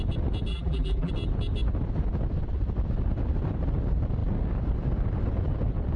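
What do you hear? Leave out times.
Steady wind buffeting on the microphone over a Yamaha motorcycle running at cruising speed.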